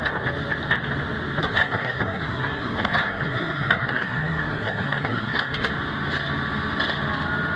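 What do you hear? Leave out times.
2007 Hitachi ZX350LC-3 excavator's diesel engine running steadily as the machine swings its upper structure and works the boom and bucket, with frequent short metallic clanks and rattles.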